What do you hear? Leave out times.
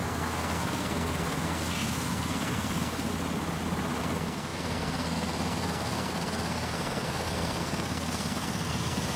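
Sikorsky S-92 helicopter on the ground with its main rotor turning and its twin turboshaft engines running: a loud, steady rotor beat with turbine noise above it.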